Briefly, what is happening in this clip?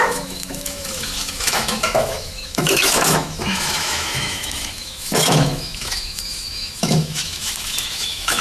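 Wood fire crackling in a wood-burning kitchen stove: about a dozen scattered sharp cracks and pops at uneven intervals.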